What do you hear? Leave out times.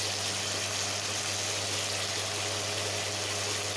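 Green beans, onion and freshly added sliced carrots sizzling steadily in hot oil in a nonstick wok as they are stir-fried with a wooden spatula. A steady low hum runs underneath.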